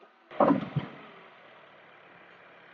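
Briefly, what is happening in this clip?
Skid steer's reversing alarm beeping on one steady high tone, three beeps with the last one cut short.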